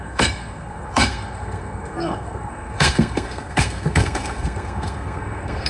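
Sledgehammer striking a steel splitting wedge set in a log round: two hard strikes a little under a second apart. A short vocal sound follows, then a quick cluster of four lighter knocks as the soft round splits apart.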